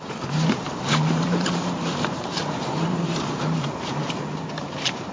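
Rustling and crinkling of a nylon trekking backpack and gear being pushed into its front pocket, a run of short scratchy handling noises, with a faint low drone in short stretches through the middle.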